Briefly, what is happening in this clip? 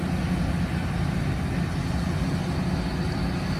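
Self-propelled forage harvester running steadily while chopping maize, a constant deep machine hum.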